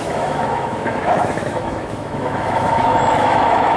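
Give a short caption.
Drag motorcycle engine revved high at launch.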